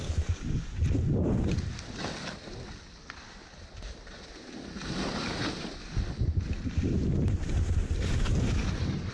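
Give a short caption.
Wind buffeting a ski camera's microphone during a downhill run, a low rumbling rush that swells and fades, with skis hissing and scraping over the snow in the louder surges.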